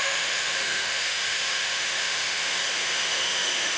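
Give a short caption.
Small corded rotary tool running against the rusty steel bed rail of a pickup, cleaning rust off it: a steady high whine with a hissing scrape, its pitch shifting a little as it works.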